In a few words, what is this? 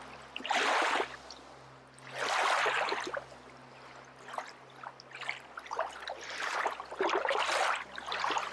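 breathing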